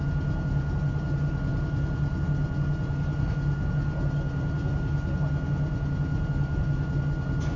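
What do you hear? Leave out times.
Hakone Tozan Railway Moha 1 electric car standing still, its onboard equipment giving a loud, steady low hum with a thin, even high whine over it.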